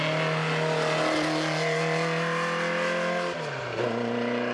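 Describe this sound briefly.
Historic competition cars' engines pulling hard up a hill-climb road one after another.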